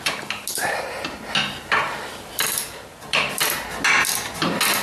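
Ratcheting wrench clicking as it loosens a seat-mounting bolt, in a run of uneven strokes.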